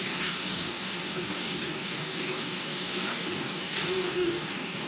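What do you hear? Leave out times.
Water running steadily while a tiled kitchen floor is rinsed.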